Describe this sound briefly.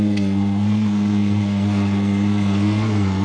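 Polaris RZR XP 900 side-by-side's engine running steadily under load as it climbs a steep dirt trail.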